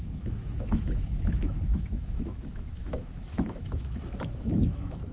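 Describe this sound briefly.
Water lapping and splashing against a plastic sit-on-top kayak hull, with scattered small knocks and a low wind rumble on the microphone.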